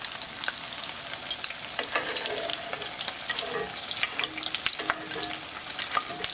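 Breaded potato cakes frying in hot canola oil in a cast-iron skillet: a steady sizzle full of small crackling pops.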